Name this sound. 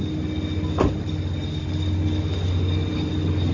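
car engine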